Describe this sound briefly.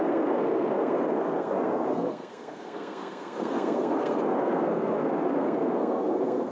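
Wind rushing over a microphone mounted on a hang glider in flight, a loud rushing buffet.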